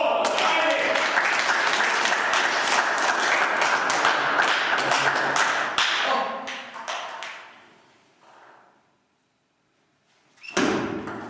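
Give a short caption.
Table tennis ball clicking sharply off bats and the table in rapid, irregular strikes, over a dense background of voices.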